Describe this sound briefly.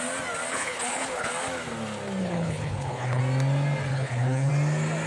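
Engine of a modified off-road 4x4 revving hard as it claws up a muddy bank.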